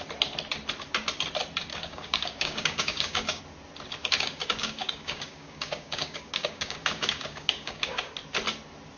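Rapid typing on a computer keyboard: clicking keystrokes in quick, irregular runs, over a faint low hum.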